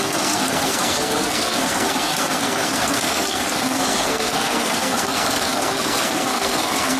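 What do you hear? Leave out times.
Steady hiss of rain and small hail falling on the yard, with a bird cooing in short low notes repeated at intervals.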